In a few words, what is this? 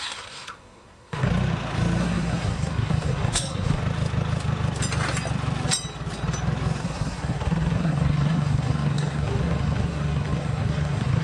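forklift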